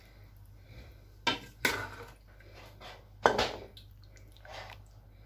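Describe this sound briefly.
Metal ladle scraping and clinking against the inside of an aluminium pressure cooker and a serving bowl as curry is ladled out: irregular short scrapes and knocks.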